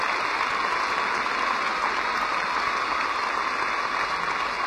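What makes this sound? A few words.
applause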